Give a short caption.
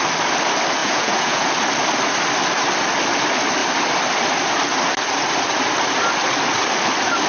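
Small rocky stream rushing and cascading over stones, a steady, unbroken sound of running water.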